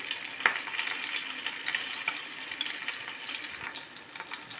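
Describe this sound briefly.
Chicken pieces frying in butter and oil in a pan, sizzling.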